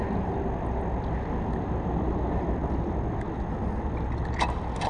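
Steady low outdoor rumble, with a few sharp clicks about four and a half seconds in as a hook is worked out of a landed sheepshead.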